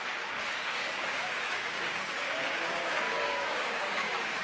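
Concert audience applauding steadily, with a few voices calling out over the clapping.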